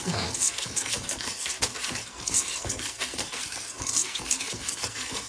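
A utensil stirring a creamy coleslaw dressing in a bowl: a rapid, uneven run of scraping and clicking against the bowl.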